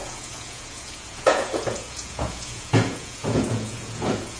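Onions frying in coconut oil, sizzling in the pan while being stirred, with several sudden scrapes and knocks against the pan.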